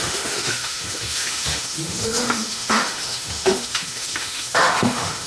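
Bacon frying in a skillet on the stove, a steady sizzle, with a couple of light knocks and faint voices over it.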